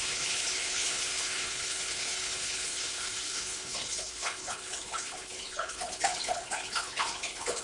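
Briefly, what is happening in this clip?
Shallots sizzling in roast-chicken pan juices in a pot on a gas burner.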